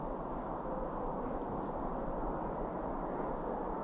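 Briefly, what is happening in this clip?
Steady high-pitched chorus of insects.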